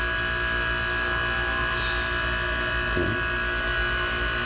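Single-phase refrigeration compressor of a home-built R22 system running steadily, a continuous hum with a high whine over it. The system is in operation, pulling the evaporator coil down to freezing.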